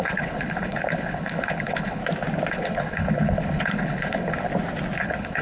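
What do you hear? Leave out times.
Underwater ambience from a submerged camera: a dense, irregular crackle of small clicks and ticks over a steady background noise.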